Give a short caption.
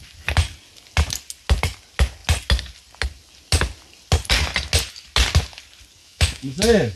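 Loose flat stones knocking and clinking against one another as they are picked up and set down by hand.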